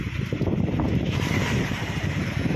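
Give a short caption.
A vehicle moving along a road, a steady low rumble with wind rushing over the microphone.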